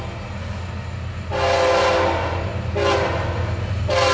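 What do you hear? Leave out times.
Approaching Florida East Coast Railway freight train led by GE ES44C4 diesel locomotives. Its multi-chime air horn sounds a long series of long and short blasts for the grade crossings, getting louder as it nears. Under it is a steady diesel rumble that rises, and a grade-crossing bell rings.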